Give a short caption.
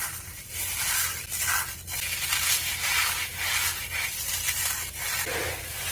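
Dense, rapid, irregular crunching of a crumbly, powdery material being crushed.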